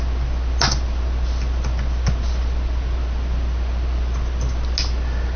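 Computer keyboard typing: light, scattered keystrokes, with sharper single clicks about half a second in and near the end.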